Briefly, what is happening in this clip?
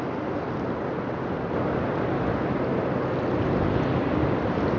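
Push boat's diesel engines running steadily as the push convoy passes, mixed with the wash of river water.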